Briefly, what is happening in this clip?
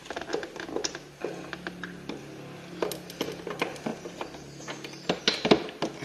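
Metal spark plug socket from the scooter's tool kit clicking and scraping as the stock spark plug is worked loose from a Yamaha Mio Soul i 125's cylinder head: a run of irregular small clicks and scrapes.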